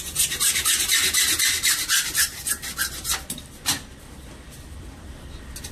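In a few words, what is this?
pipe cutting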